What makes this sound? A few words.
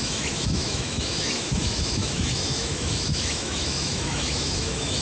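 insect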